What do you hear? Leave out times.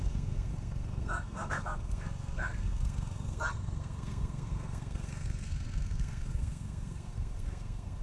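Dogs barking repeatedly over a loud, steady low rumble.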